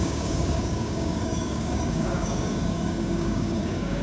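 Athens metro train running along the platform inside an underground station: a steady rumble of wheels and motors, with a faint steady whine in the second half.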